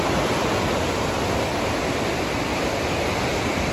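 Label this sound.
river rapids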